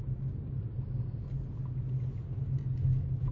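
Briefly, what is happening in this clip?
Steady low rumble of a car's engine and tyres, heard inside the cabin while driving slowly.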